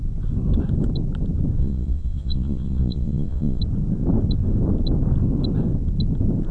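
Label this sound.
RC transmitter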